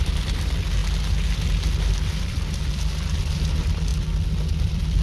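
Cabin noise inside a Jeep driving on a rough wet dirt road: a steady heavy rumble of engine, tyres and wind, with a dense patter of hail on the hood and roof.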